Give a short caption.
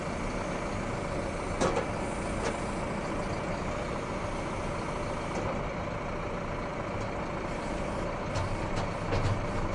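Tractor diesel engine running steadily, heard from inside the cab during front-loader work.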